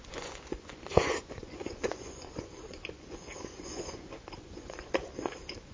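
Bite into a chicken sandwich with bacon, lettuce and tomato on a soft bun, then chewing with small wet mouth clicks. One louder bite comes about a second in.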